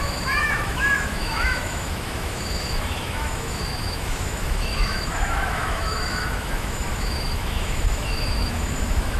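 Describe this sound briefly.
Forest ambience.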